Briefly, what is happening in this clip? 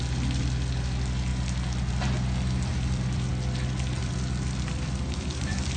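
A heavy machine's engine running steadily at a constant speed, with scattered clicks and knocks over it.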